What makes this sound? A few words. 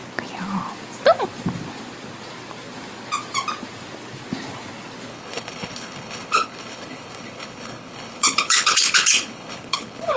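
squeaky toy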